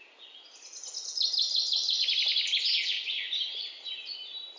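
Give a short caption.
Songbirds singing.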